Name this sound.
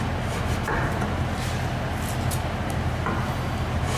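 chisel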